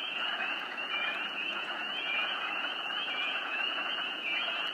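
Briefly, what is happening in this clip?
A faint chorus of small frogs calling.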